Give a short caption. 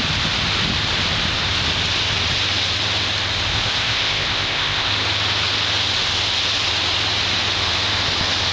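Surf breaking and washing up a sandy beach: a steady hiss of water with a low rumble underneath.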